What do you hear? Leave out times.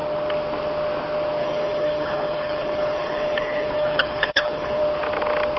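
Squeaky plush dog toy squeaking in short, high squeaks as a dog lies chewing it.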